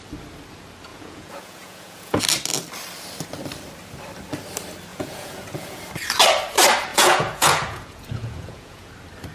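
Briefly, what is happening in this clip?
Masking tape being pulled off the roll and laid along a countertop edge.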